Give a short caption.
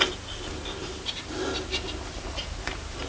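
A few faint metallic clicks and taps as a steel plane iron is handled and reseated in a Veritas Mk II honing guide, the rest near silence.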